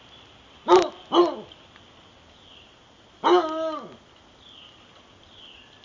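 A dog barking twice in quick succession, then a longer, drawn-out bark that falls in pitch at the end.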